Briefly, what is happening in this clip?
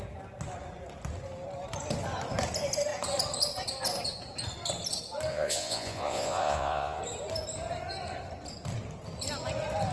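Basketball game in a gym: a ball bouncing on the hardwood court amid indistinct shouts and chatter from players and spectators, echoing in the large hall.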